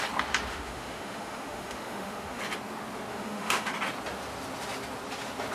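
Steady buzzing of a large swarm of honey bees flying off their comb as it is smoked out with a flaming torch, broken by several short sharp noises.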